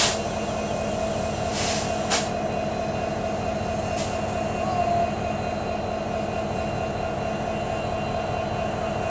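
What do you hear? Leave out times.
Two CC 205 diesel-electric locomotives idling with a steady, humming engine drone.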